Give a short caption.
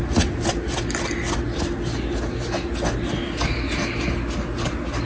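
Small wooden spoon stirring and scraping flour in a stainless steel mixing bowl while butter is worked into it: quiet, irregular soft taps and scrapes.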